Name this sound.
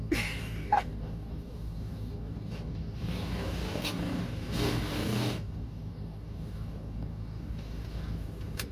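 water spray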